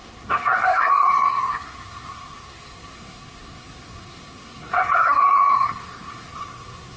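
Coyotes calling in two short bouts about four seconds apart, each a quick run of wavering yips that settles into a held howl lasting about a second.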